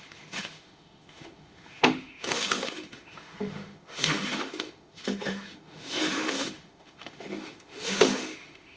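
Gränsfors Bruks drawknife pulled along a log, stripping off the bark: a series of rasping strokes, each about half a second long and a second or two apart, the first beginning with a sharp knock.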